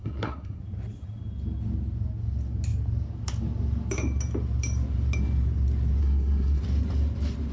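Barber's metal tools clicking and clinking as they are picked up and handled, with a cluster of sharp ringing clinks in the middle, over a steady low hum.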